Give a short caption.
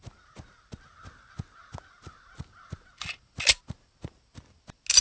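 Crows cawing over a low outdoor rumble.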